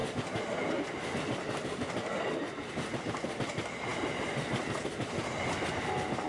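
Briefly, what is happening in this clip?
Amtrak Downeaster passenger train passing close by at speed.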